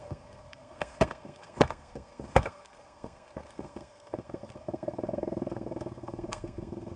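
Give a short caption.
Hoofbeats of a ridden pony going round a frosty arena.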